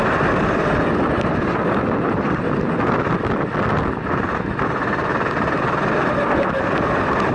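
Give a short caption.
Go-kart engine running hard, heard from on board the kart, its pitch sliding up and down as the throttle is opened and eased through the corners.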